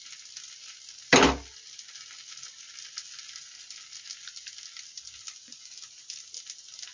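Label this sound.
frying oil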